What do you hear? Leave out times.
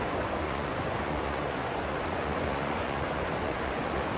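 Rocky stream running over stones: a steady, even rush of water with nothing else standing out.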